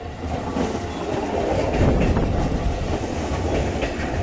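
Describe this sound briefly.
A JR East E233-series electric commuter train passing close, its wheels clattering over the rail joints in a repeated clickety-clack, with the whine of its VVVF inverter motor drive.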